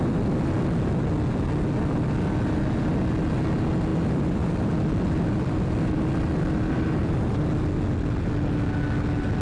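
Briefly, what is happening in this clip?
On-board sound of a BMW S1000R's inline-four engine cruising at a steady highway speed, under heavy wind rush on the microphone.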